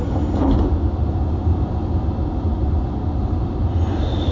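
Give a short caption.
Sliding doors of a subway car closing at a station: a hiss with short repeated chime tones.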